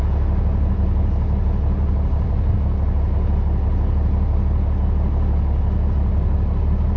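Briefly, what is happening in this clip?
Farm tractor engine running steadily with a low drone while it pulls a hay wagon.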